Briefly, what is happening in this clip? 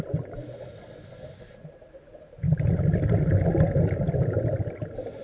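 Scuba diver breathing through a regulator underwater: a brief hiss of each inhale.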